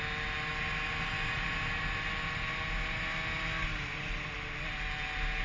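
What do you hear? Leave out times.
Derbi Senda motorbike engine under way, heard from the rider's helmet with wind on the microphone.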